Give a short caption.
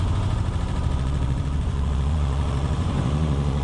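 Subaru GC8's freshly rebuilt flat-four boxer engine running steadily at idle on its first start after the rebuild.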